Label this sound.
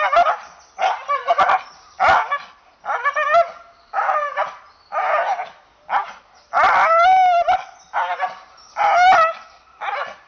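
dog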